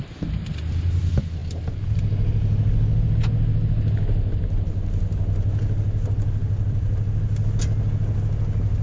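Toyota Tundra TRD Pro's V8 and road noise while driving: a steady low drone that grows louder about two seconds in and then holds even.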